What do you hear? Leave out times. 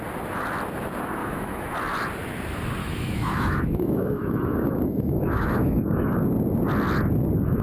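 Onboard audio from a pressure-suited skydiver in supersonic freefall.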